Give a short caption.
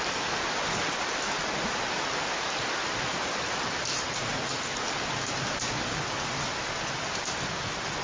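Heavy rain beating hard on the canvas of a tipi, heard from inside.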